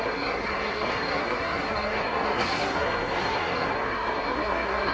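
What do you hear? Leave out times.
Class 66 diesel locomotive's two-stroke V12 engine running steadily, with a steady high-pitched whistle over the engine sound.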